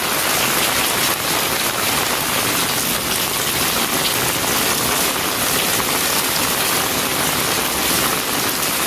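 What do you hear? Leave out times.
Heavy rain pouring steadily, a dense, even hiss of drops splashing onto a wet concrete path.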